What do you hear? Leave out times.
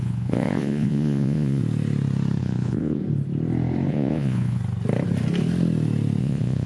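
Honda CRF110 pit bike's small single-cylinder four-stroke engine running under throttle as it is ridden, its pitch rising and falling several times with the throttle.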